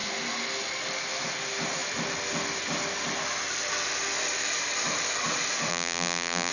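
A motor drives the drivetrain of a LEGO Technic truck model through its two-speed manual gearbox and driveshafts with a steady whir. From about one and a half seconds in there is a soft clicking of turning gears at a few per second, and the whir fades out near the end.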